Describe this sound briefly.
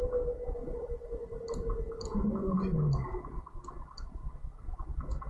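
Computer mouse clicking irregularly, faint, over a low steady background hum.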